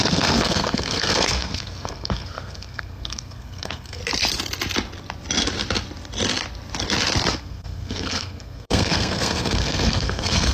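Plastic chip bag crinkling and rustling as it is handled, in a series of short bursts, with longer, louder stretches at the start and again near the end.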